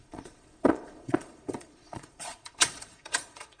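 Footsteps on a hard floor, a string of sharp steps about two or three a second, as a person walks across a room.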